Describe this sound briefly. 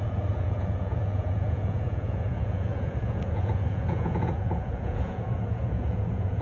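BART Fleet of the Future train running through a subway tunnel: a loud, steady rumble of wheels on rail, with a whine that slowly falls in pitch.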